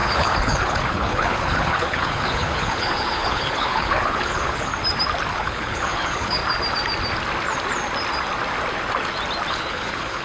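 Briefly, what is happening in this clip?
River Meon chalk stream flowing: a steady, faint rush of running water, with short runs of high chirps over it now and then.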